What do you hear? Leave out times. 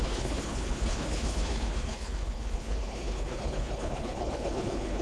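A fast freight train of autorack cars rolling past, with the steady rumble of its wheels on the rails.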